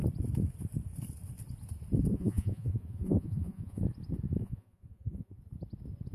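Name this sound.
horse hooves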